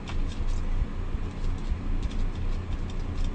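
Steady low background rumble, with a few faint light ticks scattered through it.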